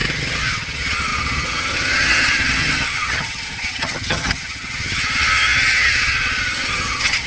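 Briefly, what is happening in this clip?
Motorcycle engine running on a dirt trail ride, its pitch rising and falling with the throttle, with scattered sharp knocks.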